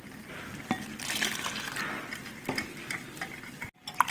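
Water trickling from a jug into a bowl of flour while a wire whisk stirs it, faint, with a few light taps of the whisk against the bowl.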